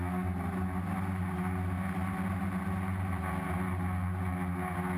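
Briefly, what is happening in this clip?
A homemade quadcopter's four Turnigy 2217 1050kv brushless outrunner motors spinning 10x4.5 slow-fly props: a loud, steady buzz heard close from the onboard camera.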